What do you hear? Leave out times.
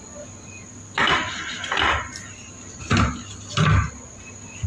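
Plates knocking lightly on a tabletop as doughnuts are dipped and set down: about five short knocks.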